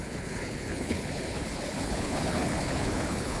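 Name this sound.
ocean waves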